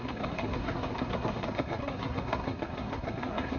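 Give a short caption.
Single-cylinder two-stroke diesel engines of vintage Field Marshall tractors chugging steadily with an even knocking beat as the tractors drive slowly past.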